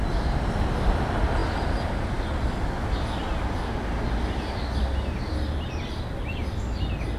Soundscapes > Nature
Birds and traffic
Sounds of traffic and birds singing from the window of my home office in Virginia.